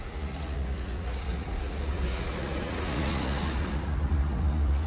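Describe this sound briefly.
A motor vehicle passing on the street.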